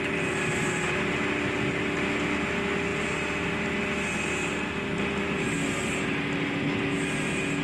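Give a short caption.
Ship's deck crane machinery running steadily under load.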